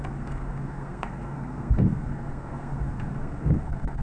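Steady low electrical hum on the recording, with two dull low thumps, one about two seconds in and one near the end, and a few faint clicks.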